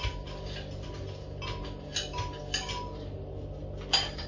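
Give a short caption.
Metal spoon clinking and knocking against a bowl as ice cubes are spooned into a blender jug: scattered clinks.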